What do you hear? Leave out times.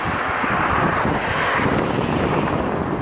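A twin-engine Airbus airliner's jet engines at takeoff power during the takeoff roll: a steady, loud rushing noise heard from a distance, with wind buffeting the microphone.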